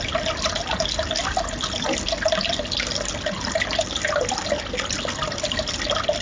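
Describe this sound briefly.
Aquarium water trickling and bubbling steadily, with a constant patter of tiny pops and splashes.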